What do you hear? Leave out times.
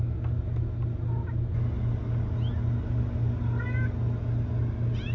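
Young kittens mewing.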